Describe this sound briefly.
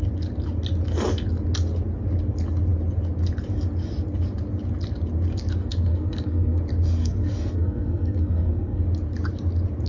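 Close-miked chewing and mouth sounds of someone eating chow mein noodles by hand, with many short wet clicks scattered throughout, over a steady low hum.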